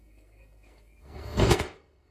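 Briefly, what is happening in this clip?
A Toyota Vitz's airbags going off in the gutted cabin.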